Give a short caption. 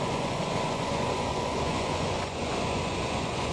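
Heavy farm machinery running steadily, a dense even machine noise with a faint steady whine.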